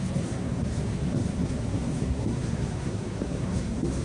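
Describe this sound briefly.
Whiteboard marker writing on a whiteboard.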